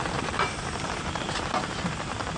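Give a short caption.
Metal camp cups, bottles and other gear clicking and knocking as they are handled and set down on a camp table and cooler, a dozen or so sharp clinks spread through.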